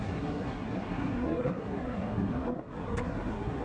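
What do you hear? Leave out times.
Pair of Tatra T3SUCS trams pulling away from the stop and passing close by on curved track.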